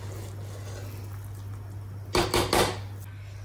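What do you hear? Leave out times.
Metal serving spoon knocking against the pan and plate while serving cooked biryani.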